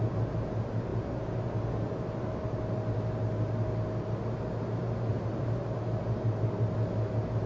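Steady room hum and hiss with a low drone and a constant mid-pitched tone, unchanging throughout.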